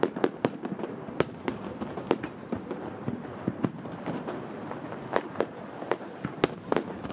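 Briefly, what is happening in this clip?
Aerial firework shells bursting in quick, irregular succession.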